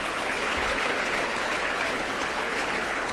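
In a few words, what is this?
audience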